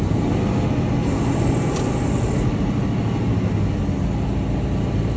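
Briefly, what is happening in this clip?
Semi truck's diesel engine and road rumble heard from inside the cab while cruising on the highway: a steady low drone.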